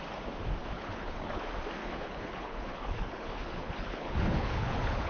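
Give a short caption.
Small waves breaking and washing over shallow sand.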